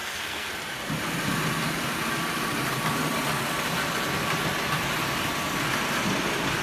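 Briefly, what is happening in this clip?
H0-scale model trains running along the track: the rolling sound of wheels on rails and the running of the locomotive motors.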